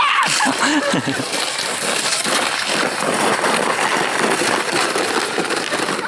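A sled sliding down a snow slope, its runners scraping on the snow in a steady hiss, with a rider's shout at the start and brief yells along the way.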